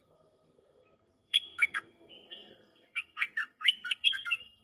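Bulbul (merbah) calling: a quick cluster of three short, loud whistled notes falling in pitch, then a run of about seven more. This is a decoy call used to lure wild bulbuls.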